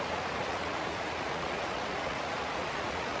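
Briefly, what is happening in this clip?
River water rushing over rocks through a small cascade and foaming riffle: a steady, unbroken rush.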